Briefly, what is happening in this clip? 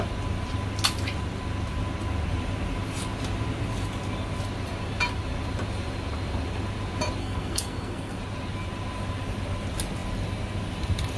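Heavy cleaver chopping marinated goose on a chopping block: scattered single chops.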